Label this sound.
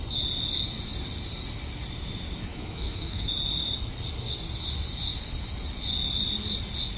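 cricket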